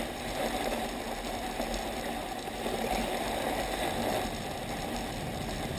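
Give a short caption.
Wind buffeting the action camera's microphone, with the hiss of runners sliding over packed snow, during a fast downhill ride.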